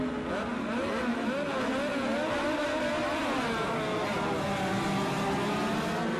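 Several midget race car engines revving together on the grid, their pitches rising and falling over one another. They grow louder through the middle, and the sound drops off sharply near the end.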